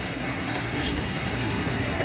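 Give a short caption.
Steady road traffic: cars, minibuses and motorcycles passing, their engines and tyres making a continuous mixed noise, with a few brief higher sounds among it.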